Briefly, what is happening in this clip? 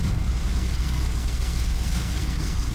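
Steady low rumble inside a car driving on a wet road in heavy rain, with rain hitting the windscreen and wet tyre noise.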